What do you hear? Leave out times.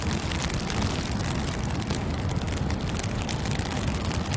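Steady outdoor street ambience: a continuous low rumble under an even hiss, with no distinct events.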